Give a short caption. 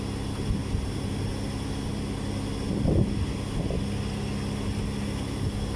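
Steady low mechanical hum with a few constant tones, the drone of running machinery.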